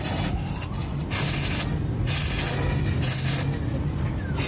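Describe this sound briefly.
Stick (arc) welding on a steel muffler: the arc crackles and hisses in repeated short bursts as the rod is struck and run along the joint, over a steady low hum.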